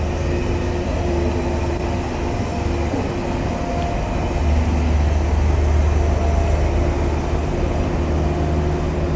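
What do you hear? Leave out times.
Steady low mechanical drone of vehicles in a city street.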